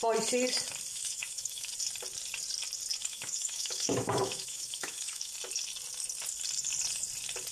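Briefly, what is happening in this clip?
Chilli flakes and ground spices sizzling in hot chilli-infused olive oil in a pan, a steady crackling hiss.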